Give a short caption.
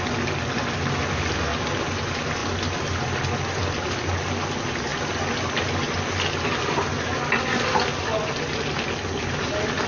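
A bottle gourd and prawn curry simmers in a wok over medium heat, with a steady bubbling and sizzling of the cooking liquid.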